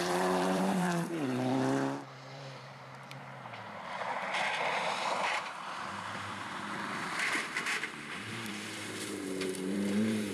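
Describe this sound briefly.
VW Golf rally car's engine revving hard on a gravel stage, its pitch climbing and dropping back with each gear change, heard in a few separate passes.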